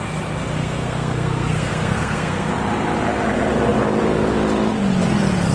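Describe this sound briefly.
Long-tail boat engine running at speed.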